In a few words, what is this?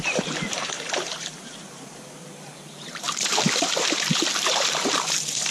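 water splashing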